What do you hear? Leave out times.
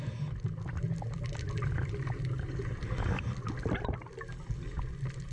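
A scuba diver's regulator breathing underwater.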